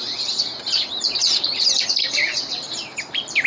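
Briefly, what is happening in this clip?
Ultramarine grosbeak (reina mora) singing a continuous fast warble of quick rising and falling notes.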